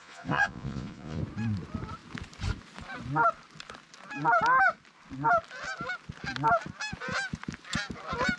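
Canada geese honking: a string of short, bent honks and clucks, repeated irregularly about once or twice a second, with the loudest honks near the middle.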